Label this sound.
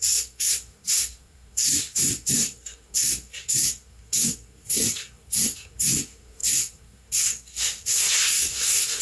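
spray can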